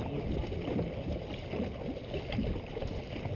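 Dragon boat crew's paddles dipping and pulling through the water together, a splash a little more than once a second, over the steady rush of water along the hull.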